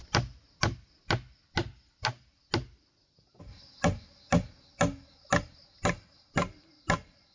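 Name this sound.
hammer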